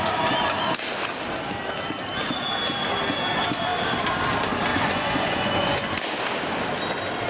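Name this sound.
siren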